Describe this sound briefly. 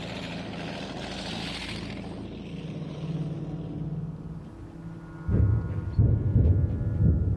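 A heavy tracked self-propelled gun driving past, its engine and tracks making a steady noise.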